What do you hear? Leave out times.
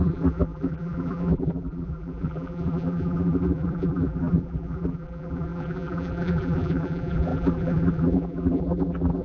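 Wind buffeting the microphone aboard a small open fishing boat at sea: a loud, steady low rumble that surges and dips with the gusts.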